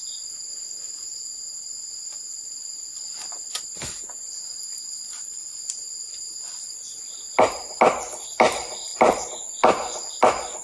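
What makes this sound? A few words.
hammer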